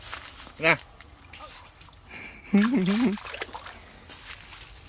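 Water sloshing in short, scattered splashes around a man wading chest-deep through a muddy canal.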